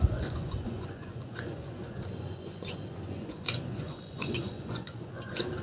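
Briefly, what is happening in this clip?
Close-up chewing and crunching of hard baked clay pot pieces, with irregular sharp clicks as the fragments break between the teeth.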